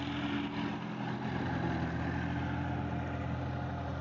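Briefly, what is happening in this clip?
Sonalika DI-50 RX tractor's diesel engine running steadily under load while it pulls a rotary tiller through the soil.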